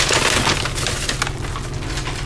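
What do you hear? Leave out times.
Folded paper wrapping and plastic packing crinkling and rustling as a parcel is unwrapped.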